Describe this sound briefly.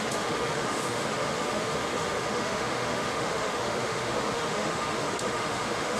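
A fan or blower running steadily, a constant whirring with a thin steady whine, and a few faint small clicks of handling over it.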